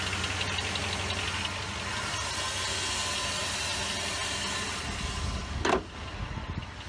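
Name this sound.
car engine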